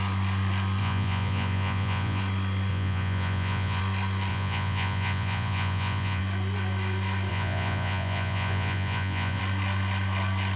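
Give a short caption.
Electric vacuum pump running steadily, evacuating a vacuum drying oven's chamber: a constant low hum with a fast, even rattling pulse over it.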